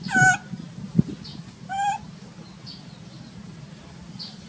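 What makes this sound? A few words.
monkey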